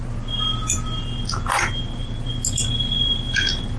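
A few faint, sharp computer mouse clicks, the loudest a little under two seconds in.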